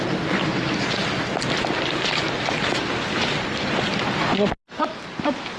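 Footsteps of a person and a dog walking on a dirt path: scattered light ticks and scuffs over outdoor background. A short voice sound comes near the end, then the sound cuts off abruptly.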